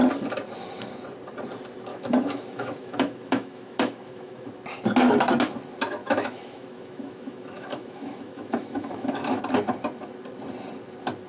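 Metal RF coaxial connectors and a small 10 dB attenuator handled and screwed together by hand: irregular clicks and scrapes of metal on metal, with a louder clatter about five seconds in, as the couplings are threaded on and tightened.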